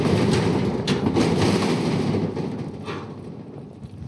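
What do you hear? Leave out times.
Clicks of a key in a padlock.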